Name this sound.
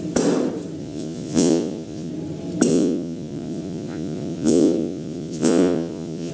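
knocking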